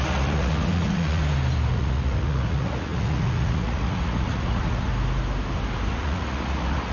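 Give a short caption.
City road traffic.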